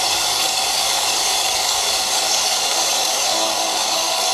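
Mepla-mat 3000 boring machine running with a loud, steady noise as its head comes down to bore into a thin OSB panel.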